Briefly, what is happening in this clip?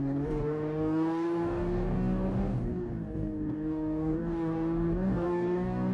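Porsche sports car's engine heard from inside the cabin at full throttle. It climbs in pitch through the gears.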